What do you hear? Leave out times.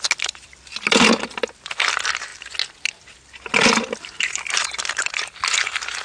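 Hands working through wet mud, squelching and crackling as mud snails are felt for and pulled out.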